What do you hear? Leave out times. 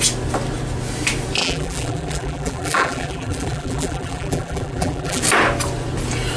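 Kitchen knife cutting through carrots on a cutting board: a few separate sharp chops.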